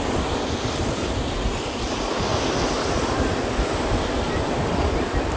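Surf breaking and washing up a sandy beach in a steady wash of noise, with wind rumbling on the microphone.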